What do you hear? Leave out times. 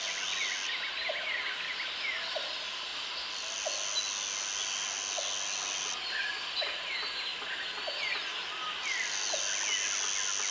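Forest ambience.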